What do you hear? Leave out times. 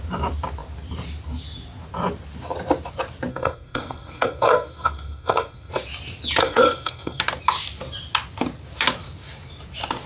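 Irregular plastic clicks, taps and rattles as a battery pack is fitted by hand into the battery compartment of a fixed-wireless phone-router, several sharp knocks standing out.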